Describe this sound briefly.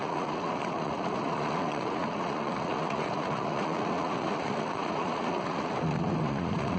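Heavy rain falling steadily throughout a thunderstorm.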